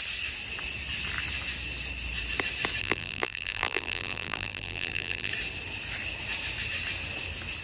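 A steady chorus of night insects, crickets among them: a constant high trilling, with a short higher-pitched call repeating about every three seconds. A few faint clicks come near the start and again around the middle.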